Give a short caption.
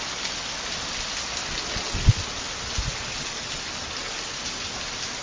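Heavy rain falling steadily, a dense even hiss of drops.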